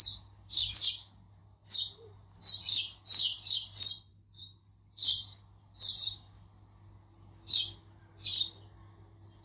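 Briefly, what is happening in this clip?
Small birds chirping in quick runs of short, high chirps.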